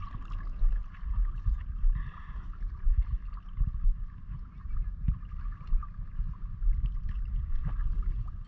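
Fishing net being hauled up out of seawater, with water splashing and dripping, scattered knocks of handling, and a steady high hum throughout.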